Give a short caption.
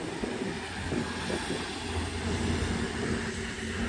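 Outdoor ambient noise: a steady low rumble with a noisy haze over it, the kind made by wind on the microphone and traffic.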